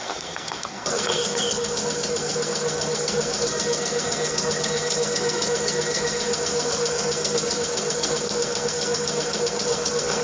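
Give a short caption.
A South Western Railway suburban electric train standing at the platform.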